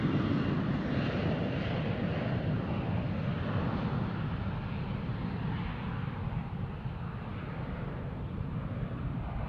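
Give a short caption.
Jet airliner's engines.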